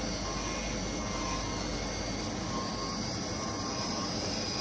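CNC oscillating knife fabric cutter running while it cuts plush fabric: a steady mechanical hum and hiss, with a faint higher tone that comes and goes as the cutting head moves.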